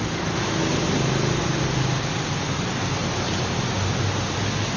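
Steady rushing background noise with a low hum underneath, even throughout, with no distinct clicks or knocks.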